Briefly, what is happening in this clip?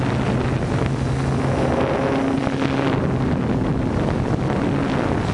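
DJI F550 hexcopter's six brushless motors and propellers buzzing in flight, a steady whine that shifts and steps in pitch as the motor speeds change, over a rush of wind noise.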